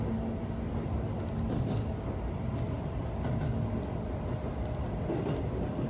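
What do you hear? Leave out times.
Electric passenger train running, heard from inside the front car: a steady rumble and faint hum.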